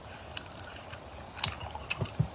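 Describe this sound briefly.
Close-miked eating sounds of spicy braised shellfish: wet chewing and sharp mouth clicks and smacks.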